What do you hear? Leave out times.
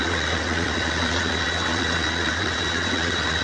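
Fire truck's engine running its water pump, a loud steady drone with no change throughout, mixed with the voices of a crowd.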